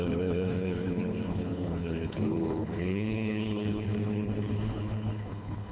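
A man's voice singing long, drawn-out notes without clear words, over a steady low acoustic guitar accompaniment. Near the middle the voice slides up to a second long held note.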